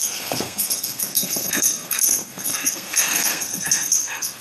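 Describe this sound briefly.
Two Jack Russell terriers play-fighting.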